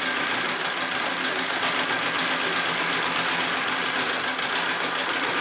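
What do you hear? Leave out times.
Singer 66 treadle sewing machine running and stitching steadily in free-motion quilting, a fast even run of needle strokes.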